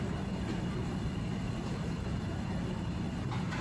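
Steady low rumble of restaurant room noise, with a few faint light clicks.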